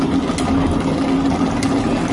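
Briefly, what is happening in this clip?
Thick chicken curry bubbling in a pot on the stove, a steady noisy simmer over a low hum, with a few light clicks of the spoon against the pot.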